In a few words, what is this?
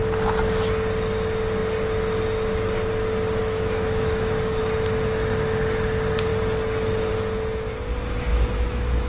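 hum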